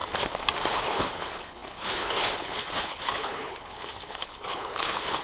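Footsteps moving quickly through dry leaf litter and undergrowth, with irregular rustling and scattered sharp crackles and snaps.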